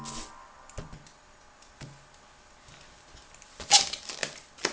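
A rubber balloon bumping against the phone at the start, then scattered light taps and knocks as it is batted about, with a sharper knock near the end.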